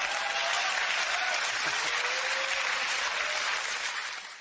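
Studio audience applauding, fading away quickly just before the end.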